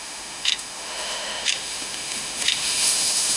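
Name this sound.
clock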